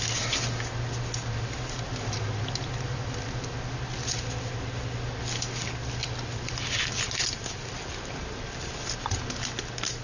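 Scattered small plastic clicks and scrapes as a model locomotive's plastic floor piece is pressed and pried loose from the chassis by hand, over a faint steady low hum.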